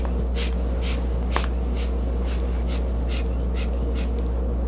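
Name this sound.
blood pressure cuff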